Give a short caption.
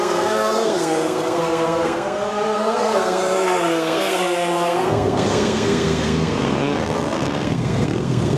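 Small motorbike engines revving hard down a drag strip, their pitch climbing and dropping again and again as they shift through the gears.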